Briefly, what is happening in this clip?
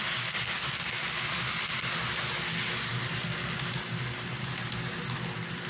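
Greenmax N-gauge Kintetsu 3220 series model train, powered, running on layout track: a steady rolling noise with fine quick clicks from the wheels on the rails.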